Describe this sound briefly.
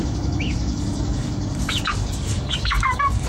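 Young hens, about two months old, giving short chirping calls.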